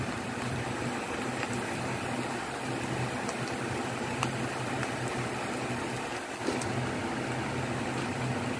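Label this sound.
kitchen fan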